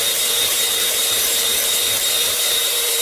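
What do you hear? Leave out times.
Electric hand mixer running steadily at constant speed with a steady whine, its beaters whipping eggs and sugar in a glass bowl until the mixture turns pale and foamy.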